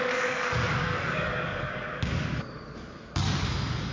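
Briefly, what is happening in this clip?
Volleyball rally.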